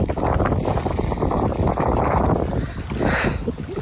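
Wind buffeting the microphone in gusts: a low rumbling noise that swells just after the start and is loudest around the middle.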